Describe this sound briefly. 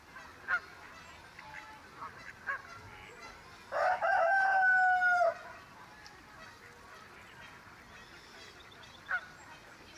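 Farm fowl calling.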